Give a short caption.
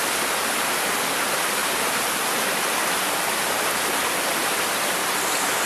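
Mountain stream water rushing down a narrow rock chute and over small cascades, a steady rush of white water.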